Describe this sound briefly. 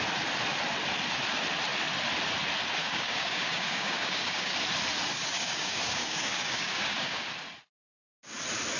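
River water rushing over rocky rapids and small cascades, a steady dense rush of whitewater.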